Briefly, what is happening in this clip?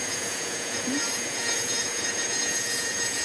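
High-speed rotary tool spinning a diamond burr, grinding down the carved scales on a wooden rifle stock. It gives a steady high-pitched whine that does not change in speed.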